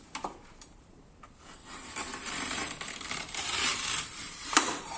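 A zucchini pushed along the blade of a plastic mandoline slicer, cutting a long thin slice. It makes a scraping, rasping stroke for about two seconds, then gives a sharp click near the end.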